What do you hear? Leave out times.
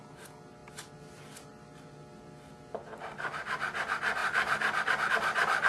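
A StewMac curved fret-crowning file rasping back and forth on nickel fret wire, rounding the flat landing left on top of the frets after levelling. There are five spells of quick filing strokes with short pauses between them, and a few light clicks in the pauses.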